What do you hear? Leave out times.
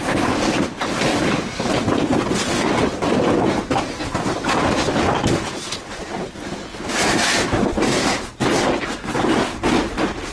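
Vinyl of a deflated PVC inflatable boat crinkling and rustling in irregular bursts as it is pressed and folded by hand.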